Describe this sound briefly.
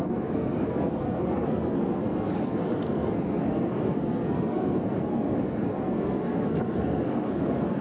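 Steady cabin noise of an airliner in flight: the even rumble of engines and airflow heard from inside the cabin by a window seat.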